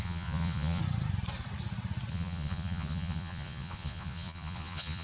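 Low, steady rumble of a running engine, with a few faint clicks.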